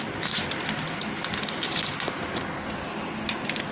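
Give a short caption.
A cat's paw reaching under a door and swiping at the plastic sheet over the gap, making irregular clicks, taps and crinkles. A steady low hum runs underneath.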